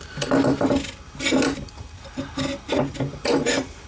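Steel magazine tube of a post-64 Winchester 94 being wiggled loose and slid forward out from under the barrel, giving a string of metallic clicks, scrapes and knocks, loudest about half a second in.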